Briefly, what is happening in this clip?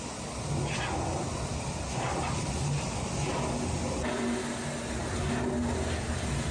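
Compressed-air spray gun hissing steadily as it sprays a coating onto a ceramic toilet. The hiss changes abruptly several times.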